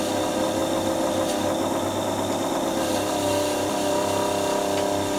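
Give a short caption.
Vintage watchmaker's lathe running steadily on its belt-driven electric motor, a steady hum and whine, while a hand graver turns a small piece in the chuck.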